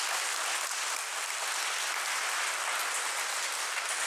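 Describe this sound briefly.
Audience applauding.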